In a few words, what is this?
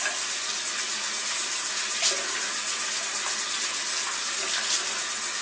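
water tap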